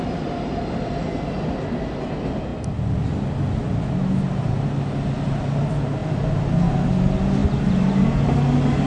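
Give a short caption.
Electric trains moving through a station. First comes a whine that falls slowly in pitch.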